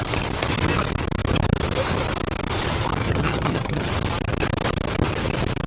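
Steady rumble of a bus's engine and road noise heard inside the cabin on a potholed mountain road, with the bus rattling and a few sharp knocks as it jolts over the bumps, most of them near the end.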